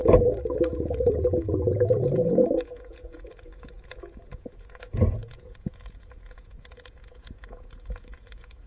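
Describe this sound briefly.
Underwater sound picked up by a camera in a waterproof housing.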